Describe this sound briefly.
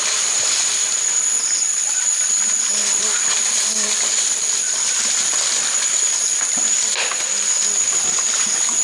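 Rainforest ambience dominated by a steady, high-pitched insect drone.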